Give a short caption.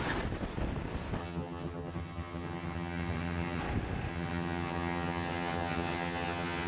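Racing kart engine running hard at speed, heard from the kart itself, its pitch rising and falling as it accelerates out of corners and lifts into them, over rushing wind on the microphone.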